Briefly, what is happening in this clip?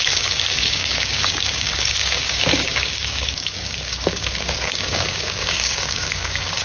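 Fish steaks frying in hot oil in a metal kadai, a steady sizzle.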